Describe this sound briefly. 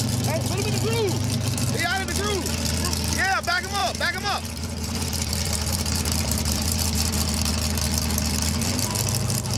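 Engines of an Oldsmobile Cutlass and a Chevrolet G-body drag car running at the starting line before a race.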